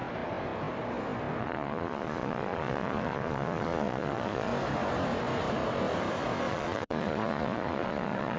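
Jet engines of a twin-engine widebody airliner, a Boeing 787, on final approach: a steady, even rumble that grows a little louder as the aircraft passes and comes down to land, with a momentary break about three-quarters of the way through.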